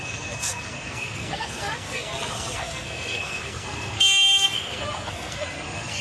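A horn toots once, loud and about half a second long, about four seconds in, over people chatting in a busy mall; it is most likely the horn of the electric ride-on 'London Bus' kids' ride.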